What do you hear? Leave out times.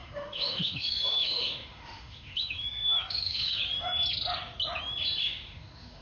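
Caged female flowerpecker calling hard: short high chirps in quick runs of two to four, repeated over and over with brief pauses, with fainter lower chirps beneath.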